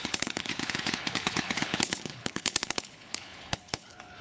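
Rapid small-arms gunfire: many overlapping shots for about three seconds, then thinning to scattered single shots.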